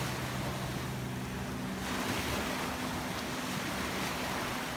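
Surf breaking and washing up onto a sandy beach, a steady rush of waves, with a low steady hum underneath.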